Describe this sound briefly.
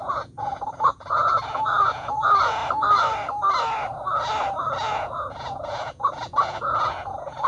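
White-breasted waterhen calling.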